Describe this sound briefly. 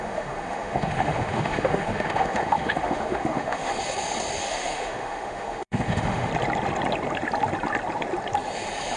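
Scuba regulator breathing underwater.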